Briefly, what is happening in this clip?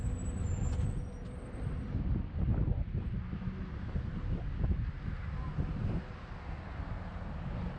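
Wind buffeting the microphone as a low, uneven rumble, mixed with road traffic passing.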